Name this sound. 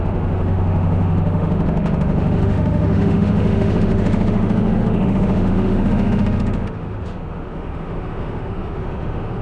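truck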